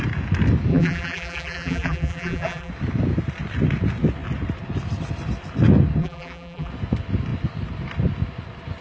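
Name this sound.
wind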